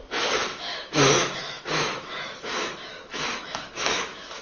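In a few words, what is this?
gasping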